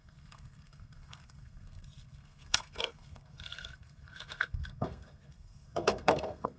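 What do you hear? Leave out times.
Canned food being emptied into a metal saucepan and cans handled on a camp stove.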